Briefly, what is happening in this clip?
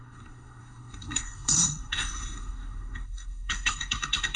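Steel hand tools and the steel parts of a home-made pallet breaker clinking as they are worked at a bench vise.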